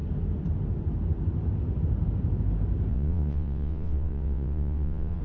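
Steady low rumble of road and engine noise inside a moving Ford Mustang convertible's cabin, on a wet highway.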